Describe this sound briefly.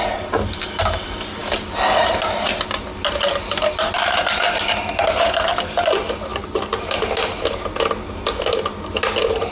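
Scattered clicks and knocks of plastic PVC drain-trap fittings being handled and pushed together in the cramped space under a sink, with a muffled voice in the background.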